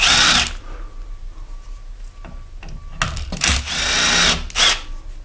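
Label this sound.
power drill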